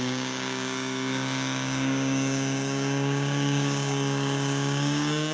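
Portable fire pump's engine running hard at high revs, a steady note whose pitch rises about five seconds in as it pumps water through the hose lines to the nozzles.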